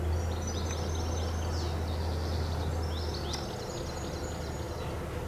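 Birds chirping and singing in quick, repeated high notes, over a steady low rumble that fades out after about three and a half seconds.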